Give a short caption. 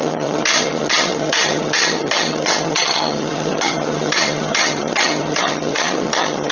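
Hand hammer striking red-hot 5160 leaf-spring steel on an anvil, drawing out and tapering a Bowie blade's tip.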